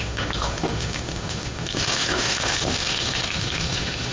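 Tempering sizzling in hot oil in a steel kadai: mustard seeds, broken urad dal, dried red chillies and freshly added crushed garlic frying, with scattered sharp crackles and pops, while the pan is stirred. The sizzle grows louder about two seconds in.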